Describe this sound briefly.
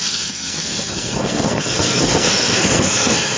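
Motor-driven grinding wheel grinding the steel blade of a kukri knife: a continuous harsh rasping hiss of steel on the abrasive wheel.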